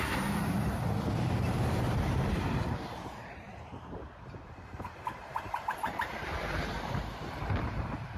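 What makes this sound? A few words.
truck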